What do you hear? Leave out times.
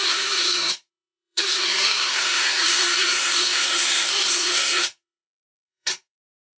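Handheld electric angle grinder running against a flat metal disc, a steady motor whine over a gritty scraping racket.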